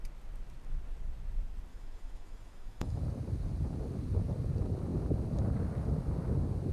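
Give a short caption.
Wind buffeting the camera microphone, a heavy low rumble.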